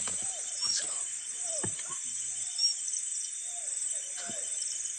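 Outdoor bush ambience: insects chirring steadily in a high pulsing band, with several short calls that fall in pitch and a few brief high whistles, typical of birds.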